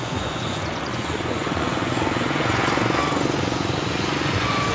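A small motor running steadily with a fast, even pulsing, slowly growing louder.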